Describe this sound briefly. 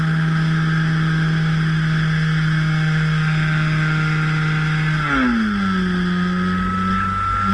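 Brushless electric motor and propeller of an E-flite Carbon-Z Cub RC plane in flight, a steady whine that changes pitch with the throttle.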